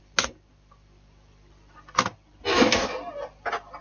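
Handling noise from an opened smartphone being moved and set down on a workbench: a few sharp plastic clicks and knocks, with a brief louder rustle nearly three seconds in.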